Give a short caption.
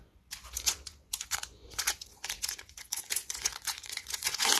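Foil booster-pack wrapper of a Magic: The Gathering pack crinkling and being torn open. It starts with a few soft clicks.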